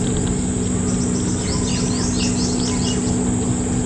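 Steady high-pitched drone of insects in the trees, with a quick run of short, falling bird chirps about one and a half to three seconds in.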